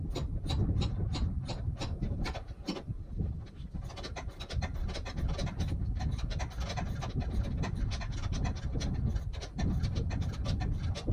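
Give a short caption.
Hand ratchet clicking in quick runs as bolts on a transmission mount are turned, mixed with rubbing of tools and parts.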